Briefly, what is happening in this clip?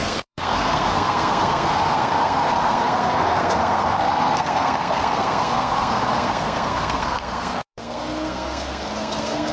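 Town-square street ambience: car traffic with people's voices in the background.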